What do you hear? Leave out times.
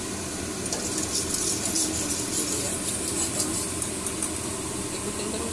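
Metal utensils stirring batter in ceramic bowls.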